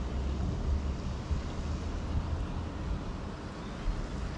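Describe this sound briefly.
Steady low outdoor rumble.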